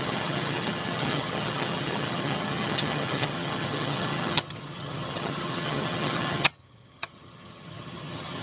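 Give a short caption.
Air conditioner condensing unit running with a newly fitted hard start kit: a steady compressor hum under the outdoor fan's rushing noise, showing the compressor has started.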